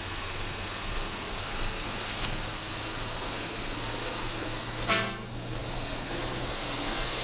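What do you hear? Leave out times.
Engine and road noise heard from inside a moving vehicle's cab, with a steady low engine hum.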